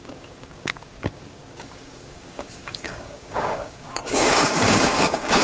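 A person slurping a mouthful of jjamppong noodles in spicy broth, loud and lasting about two seconds in the second half, after a couple of light clicks about a second in.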